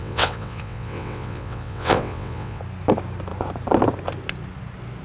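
Sharp metal clicks and clinks from a wrench working the clamp of a battery-powered flaring tool and from the flared copper tubing being pulled free, the loudest about three seconds in, over a faint steady low hum.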